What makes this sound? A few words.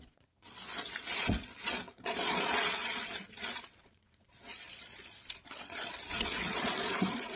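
packaging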